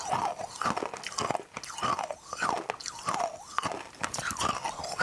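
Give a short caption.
Hard mini candies crunched and chewed close to the microphone: dense, rapid cracking and crunching, broken by a few short pauses.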